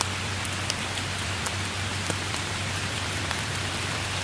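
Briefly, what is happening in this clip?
Steady rain falling on grass and foliage: an even hiss dotted with frequent sharp, close drop hits, over a steady low hum.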